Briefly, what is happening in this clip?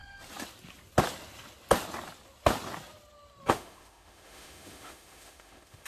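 Sharp knocks or chopping strokes.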